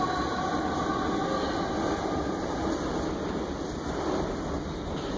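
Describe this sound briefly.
Metro train pulling away.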